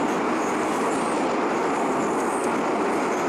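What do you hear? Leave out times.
Moscow Metro train running at speed on the Circle Line: a steady, loud, unbroken noise of wheels on rails and running gear, with no stops or announcements.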